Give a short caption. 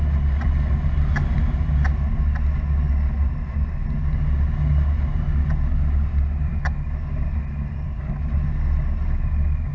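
Wind rushing over the camera's microphone in paragliding flight: a steady deep rumble, with scattered light clicks.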